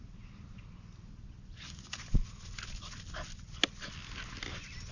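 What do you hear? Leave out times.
A dog playing with its bone in the grass, making a long run of short, high whines and grunts over a steady low rumble of wind.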